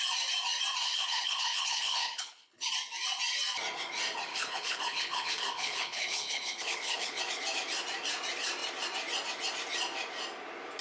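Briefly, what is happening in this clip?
Wire whisk stirring rapidly in a nonstick frying pan, its wires scraping and ticking against the pan as a milk-and-egg-yolk custard sauce thickens over heat.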